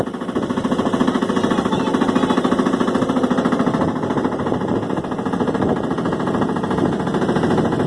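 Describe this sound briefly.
Small fishing boat's engine running steadily while the boat is underway.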